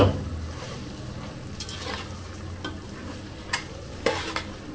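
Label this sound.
stirring ladle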